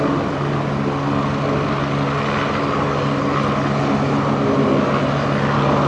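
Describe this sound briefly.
Agusta A109E Power twin-turbine helicopter running on the ground with its rotors turning.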